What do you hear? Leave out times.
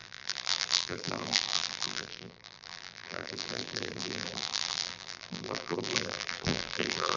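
Indistinct voices talking in a small room, with the fast plastic clicking of 3x3 speed cubes being turned.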